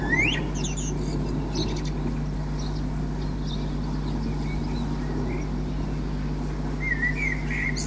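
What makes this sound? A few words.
songbird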